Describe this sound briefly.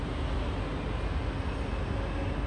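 Bench drill press running with a steady motor hum and hiss as it bores into wooden board.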